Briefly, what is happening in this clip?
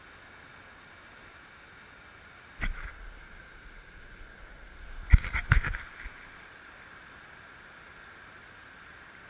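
Steady rush of a flowing river with small rapids.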